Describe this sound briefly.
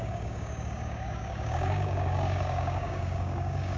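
Modified farm tractor's diesel engine running hard under heavy load as it drags a chained sled of iron weight plates, with repeated surges in revs.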